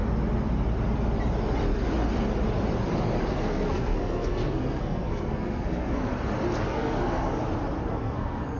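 Road traffic on a city street: a steady rumble of passing vehicles, with a box truck going by.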